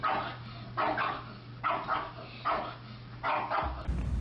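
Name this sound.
dog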